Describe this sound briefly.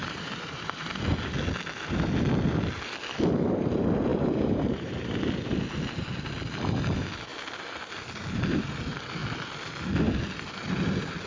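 Wind buffeting the microphone in uneven low gusts over a steady hiss of bicycle tyres rolling across snow-covered lake ice.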